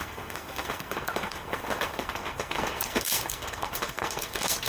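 Zip-top plastic bag rustling and crinkling as buttermilk is poured into it and the bag is handled, with small ticks throughout and two sharper crinkles about three and a half and four and a half seconds in.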